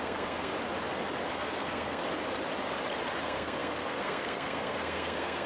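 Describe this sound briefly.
Shallow river water running over stones and gravel.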